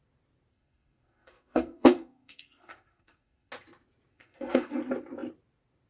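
A plastic relay socket and a metal-bodied push button being handled and set down on a desk: two sharp knocks about one and a half seconds in, a few light clicks, then a short clatter of parts and wires about four and a half seconds in.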